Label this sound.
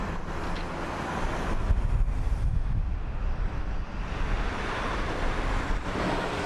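train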